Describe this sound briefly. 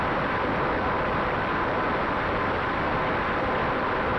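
Finwing Traveler RC plane in steady cruise: a loud, even rush of wind over the onboard microphone mixed with the drone of its electric motor and propeller, with a faint steady whine.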